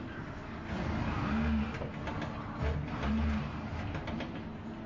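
ABB industrial robot arm's motors whirring as it sweeps the paint brush back and forth in repeated strokes. The low whir swells and fades about every two seconds.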